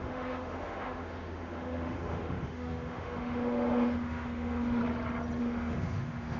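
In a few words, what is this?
model boat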